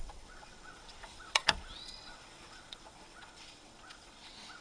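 Birds calling in woodland: small chirps repeating every half second or so, and one harsh arched call about two seconds in. Two sharp clicks come just before that call, and a low rumble fades out in the first half-second.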